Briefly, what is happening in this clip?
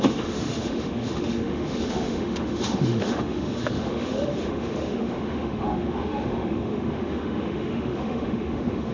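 Steady hum of a car driving slowly, heard from inside the cabin.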